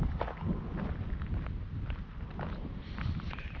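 Footsteps on bare dirt ground, a few soft irregular steps, over a steady low rumble of wind on the microphone.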